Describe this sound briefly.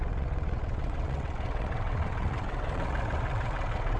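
Farm tractor engine running steadily under load as the tractor climbs a grassy hill, heard up close from on the tractor, with a strong low rumble.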